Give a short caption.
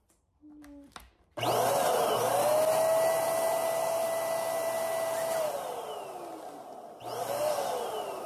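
Electric balloon pump inflating a foil balloon.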